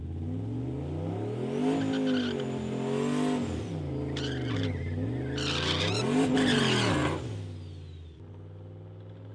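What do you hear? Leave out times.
V8 engine of a lowered Chevrolet Silverado pickup revving hard up and down several times during a burnout.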